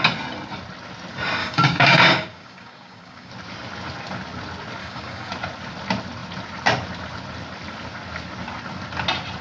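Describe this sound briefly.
Dishes and cutlery clattering during a meal.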